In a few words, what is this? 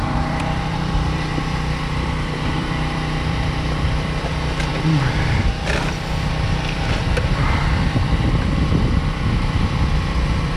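engine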